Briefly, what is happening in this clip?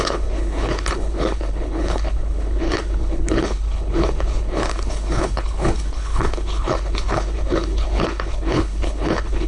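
Crunching bites and chewing of a block of frozen shaved ice coated in milk powder, close to a clip-on microphone: many crisp cracks in quick, irregular succession.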